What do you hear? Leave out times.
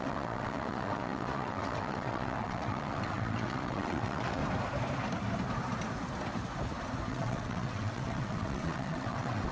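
1905 Cagney Brothers miniature steam train running along its track, heard from on board the passenger cars: a steady rumble and rattle of the train in motion.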